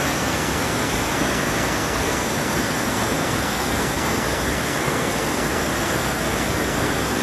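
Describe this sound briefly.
A waterfall's falling water rushing steadily, an even, unbroken noise.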